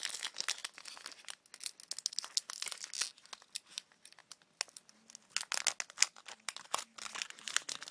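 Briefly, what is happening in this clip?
Foil wrapper of a Pokémon Dragons Exalted booster pack crinkling in the hands in repeated bursts as it is flexed and torn open.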